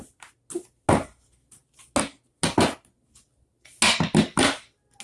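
Tarot cards being handled and laid down: a string of short, sharp card slaps and flicks at uneven intervals, the loudest few coming together a little past three and a half seconds in.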